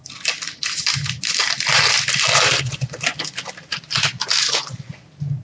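A trading-card pack's wrapper crinkling and tearing as it is opened by hand. The crackling comes in an irregular run and stops about four and a half seconds in.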